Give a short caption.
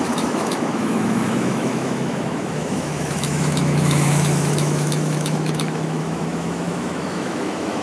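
Diesel locomotive engines running as a train passes, a steady engine hum under rolling noise.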